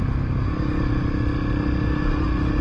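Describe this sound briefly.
Honda CRF250L single-cylinder four-stroke engine running under way, its note dropping and climbing several times, over a steady low rumble.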